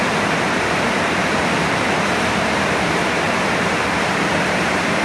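Steady rush of running water, an even hiss that does not change.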